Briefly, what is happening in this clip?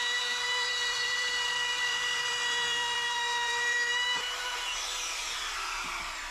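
Compact trim router running with a steady high whine, its 1/4-inch straight bit cutting a slot along a seam in wooden boat planking.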